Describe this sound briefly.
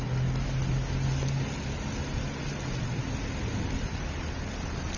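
Street traffic: a motor vehicle engine running close by.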